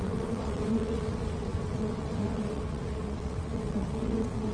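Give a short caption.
A crowd of honey bees buzzing at the front of their hive: a low, continuous hum that swells and fades now and then.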